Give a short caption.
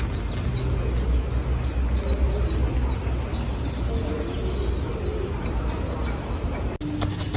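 Forest ambience.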